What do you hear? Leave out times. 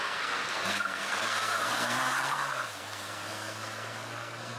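Small rally-prepared hatchbacks driven hard through a cone slalom, engines revving high with pitch rising and falling through gear changes and lifts, and tyres squealing.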